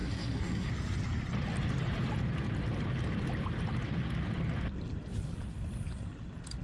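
River ambience from a drifting raft: a steady low rumble of water and wind on the microphone, with no other distinct sound. About five seconds in, the higher hiss abruptly thins out.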